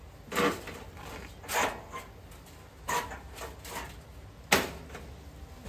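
Several separate knocks and clunks from handling parts of a Bard wall-mount HVAC unit during a condenser fan motor change, the sharpest about five seconds in, over a steady low rumble.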